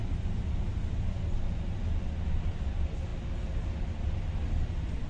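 Inside a Volvo B7RLE single-deck bus cruising at a steady speed: a steady low drone from its six-cylinder diesel and ZF automatic gearbox, with a faint steady whine and tyre noise on the wet road.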